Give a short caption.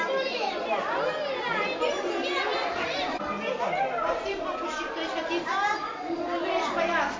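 A crowd of young children chattering and calling out at once, many high voices overlapping with no single clear speaker.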